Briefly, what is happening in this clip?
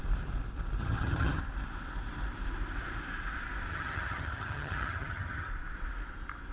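Wind rushing over the microphone of a camera on a paraglider in flight.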